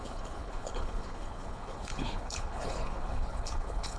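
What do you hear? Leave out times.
Close-miked chewing of pinakbet vegetables, pork and rice eaten by hand, with wet mouth clicks and small crunches scattered throughout.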